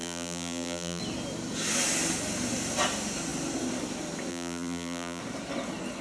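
Pannier tank locomotive No. 1638, a 1600 class 0-6-0, moving slowly with steam hissing, including a louder burst of hiss about two seconds in. A single sharp knock comes about a second later.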